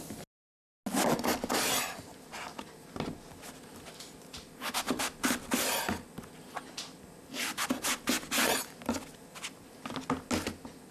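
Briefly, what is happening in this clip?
Chef's knife slicing an aubergine on a wooden chopping board: a string of irregular cuts, each a short rasp through the flesh ending in a knock on the wood.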